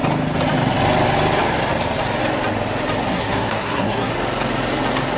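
A vehicle engine running steadily as it drives over a rough, hard-going track.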